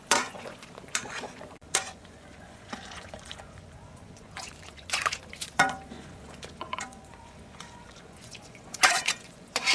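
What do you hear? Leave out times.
Water splashing and dripping as pork offal is stirred and scooped out of a pot of hot water with a metal ladle.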